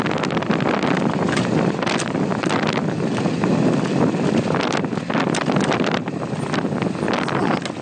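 Wind buffeting the microphone on a moving e-bike: a loud, steady rush of wind noise broken by frequent sharp crackles and gusts.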